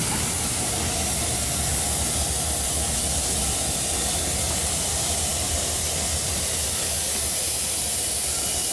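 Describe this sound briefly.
Canadian Pacific freight train's diesel locomotives rolling slowly past at close range: a steady low engine rumble under a loud hiss.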